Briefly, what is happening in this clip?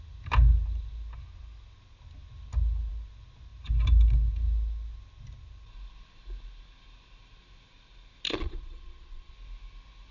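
Scattered clicks and knocks of hands working a plastic brake fluid reservoir and brake master cylinder, over a low rumble.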